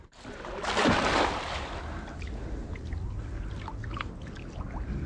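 Water splashing and sloshing, with a louder splash about a second in after a brief dropout. Then a low steady rumble with scattered small clicks and knocks.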